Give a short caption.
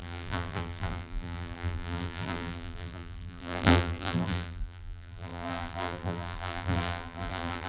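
Dishwashing at a metal sink: water running and splashing from a hose.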